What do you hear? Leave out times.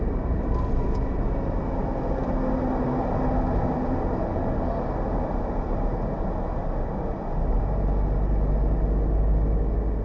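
Road and engine noise inside a moving car at highway speed.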